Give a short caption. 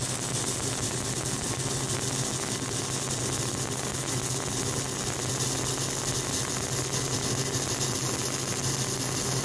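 Stick (shielded metal arc) welding with a 7018 rod.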